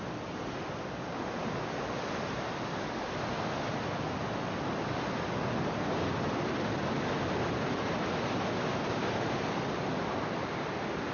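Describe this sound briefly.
Ocean surf washing in and out among the pier pilings, a continuous rush of water.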